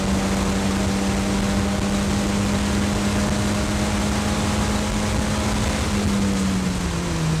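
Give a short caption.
Mazda MX-5 race car's four-cylinder engine heard from inside the cockpit, running at a steady high pitch at speed over road and wind noise.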